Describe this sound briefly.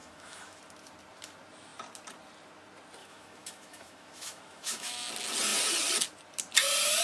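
Electric drill with a twist bit boring into a metal trunk lid stay clamped in a vise.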